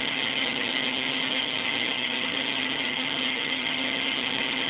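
Ninja Professional Plus Blender Duo running at a steady speed, blending a protein shake with milk and ice in its 24-ounce single-serve cup. It makes a loud, steady motor hum with a whirring over it.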